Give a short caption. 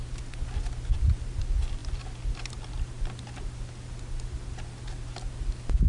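Sparrows pecking seed on a wooden bird-feeder tray: scattered sharp taps and clicks over a steady low rumble.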